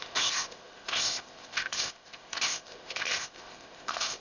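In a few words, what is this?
handling noise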